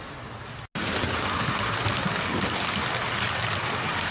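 A model railway train running past at close range on a layout: a steady rolling rumble with frequent light clicks from the wheels on the track. It starts suddenly just under a second in, after a quieter room background.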